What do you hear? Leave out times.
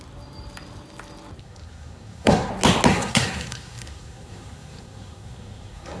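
Car tyres crushing assorted household objects.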